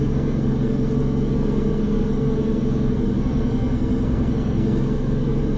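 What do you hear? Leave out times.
Loaded diesel truck heard from inside the cab, its engine running on the Jake (engine compression) brake to hold it back down a steep hill.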